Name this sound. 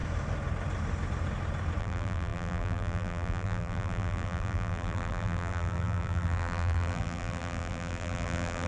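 truck engine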